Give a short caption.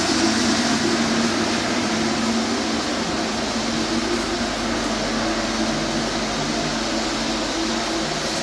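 Steady rush and low drone of large ventilation or extraction fans running in a boat paint shed.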